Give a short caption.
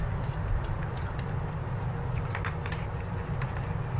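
Scattered light clicks and scrapes of a metal fork and spoon against a bowl as meatballs are cut and scooped, over a low background hum.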